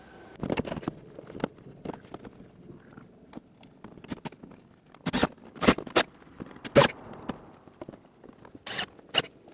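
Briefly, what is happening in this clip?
Wooden framing lumber knocking and scraping as a frame is worked into place against a greenhouse's wooden structure: scattered sharp knocks, often two or three in quick succession, with soft rubbing and rustling between.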